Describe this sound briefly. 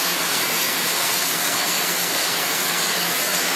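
Automatic pocket envelope making machine running at a steady pace: a constant loud whir and hiss with a low hum and a faint high whine.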